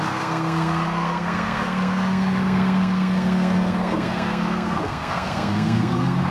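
Car engines running under throttle as cars slide across a wet skid pad, with a steady hiss of tyres throwing up water spray. Engine revs rise about five to six seconds in.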